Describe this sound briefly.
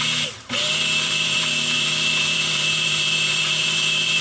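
Stick blender motor whirring in soap batter in a crock pot. It runs in a few short bursts.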